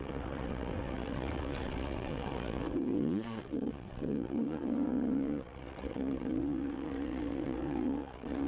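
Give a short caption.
300cc two-stroke enduro motorcycle being ridden hard off-road, the engine note repeatedly dropping out and coming back on the throttle.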